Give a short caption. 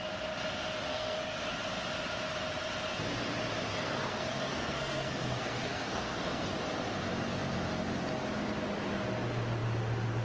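Car wash air-dryer blowers running with a steady, loud roar and a constant whine.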